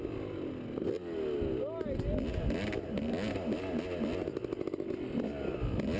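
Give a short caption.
Dirt bike engine revving up and down in short bursts of throttle at low speed, as the bike is worked along a steep, narrow ridge trail.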